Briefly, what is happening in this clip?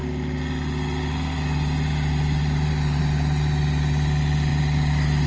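Takeuchi TB153 mini excavator's diesel engine running steadily while it digs.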